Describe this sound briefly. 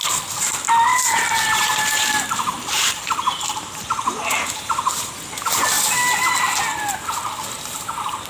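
Chickens clucking in runs of short, quick calls.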